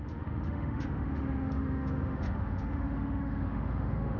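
Honda CB300R's single-cylinder engine running steadily under way, its sound building over the first second and rising slightly in pitch near the end.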